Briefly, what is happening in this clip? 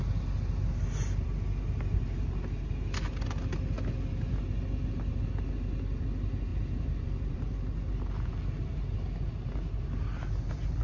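Power sunroof on a 2004 Lexus LX470 sliding open: a clunk.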